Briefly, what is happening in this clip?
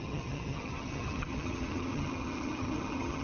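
Wind rushing over the microphone of a mountain bike descending a dirt flow trail, with the bike clattering and rattling over bumps.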